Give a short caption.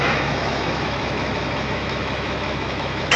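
A heavy diesel engine idling steadily, the low hum of a parked tipper truck's engine.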